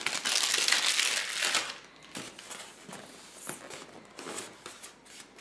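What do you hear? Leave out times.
Plastic packing tape being peeled off a polystyrene shipping box and crumpled in the hand.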